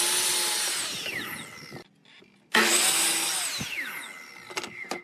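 Sliding compound mitre saw cutting a thin wooden board twice: each time the motor starts with a sudden whine, the blade bites through the wood, and the whine falls in pitch as the blade spins down after the trigger is released.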